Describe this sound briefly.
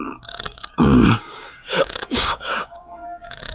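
A man breathing hard after a heavy set of dumbbell lateral raises.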